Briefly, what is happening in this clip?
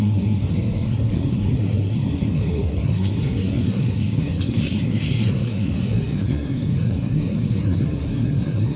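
Jet airliner cabin noise in flight: the engines and airflow make a loud, steady, deep rumble that fills the cabin.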